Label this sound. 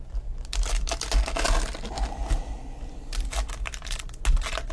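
card pack wrapper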